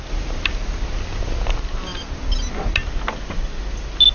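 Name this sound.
outdoor ambience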